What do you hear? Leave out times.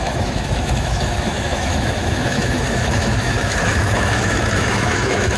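Model trains running around a layout: a steady rumble of wheels on the track with motor hum and some clicks over the rails.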